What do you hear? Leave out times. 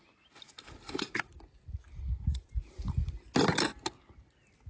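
Hand-tool work on a tree branch: soft knocks and rustling.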